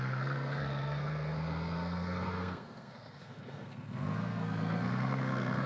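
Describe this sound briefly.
A 4x4's engine working hard off-road, its revs climbing and falling again and again as it is driven over rough ground.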